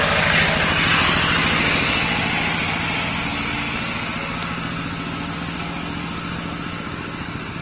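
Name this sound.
vehicle engine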